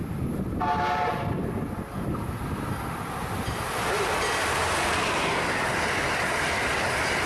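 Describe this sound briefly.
Amtrak Acela Express high-speed trainset running through the station without stopping.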